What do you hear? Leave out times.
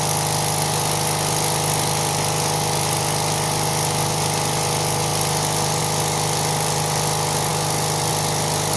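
Engine of a Miller engine-driven welder running steadily.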